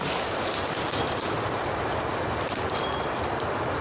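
Forest ambience: a steady background hiss with a few sharp clicks, and a short high bird note about three seconds in.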